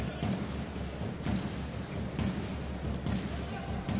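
A handball being bounced on the indoor court, a dull thud about once a second, over the steady murmur of the arena crowd.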